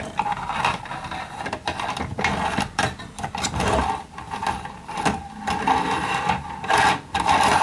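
Light clicks, knocks and rattles from handling the model fire engine's aluminium-and-brass ladder assembly as it is lifted off the body, over a faint steady hum.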